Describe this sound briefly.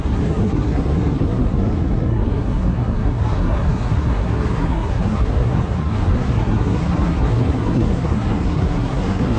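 Steady wind noise on the microphone with low road rumble from a car driving along a mountain road.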